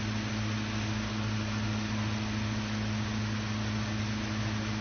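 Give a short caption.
Steady low electrical hum with a light hiss while the pot of broth heats on the cooktop.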